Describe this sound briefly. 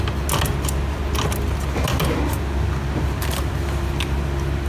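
Irregular plastic clicks and taps from hands handling a FANUC 0i-C control unit: a memory card pushed into the circuit board and the yellow plastic cover fitted back over it. A steady low hum runs underneath.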